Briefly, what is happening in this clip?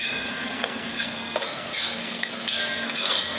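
Tomato and spice masala frying in ghee in a steel kadai, sizzling steadily, with clusters of short metallic clinks and scrapes at intervals and a steady low hum underneath.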